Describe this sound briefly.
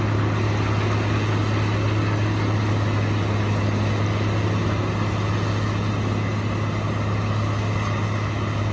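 Diesel engines of corn-harvest machinery (a Case combine harvester and tractor) running close by, a loud, steady low drone that holds level throughout.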